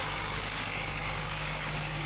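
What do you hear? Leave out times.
A large engine idling with a steady low hum, under the chatter of people nearby.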